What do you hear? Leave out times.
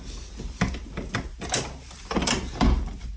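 Interior door being worked open by its recessed pull: a run of irregular clicks and knocks.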